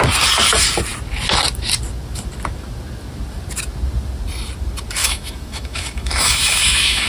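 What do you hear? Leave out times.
Paper pages of a small Pentalic sketchbook being turned and smoothed by hand.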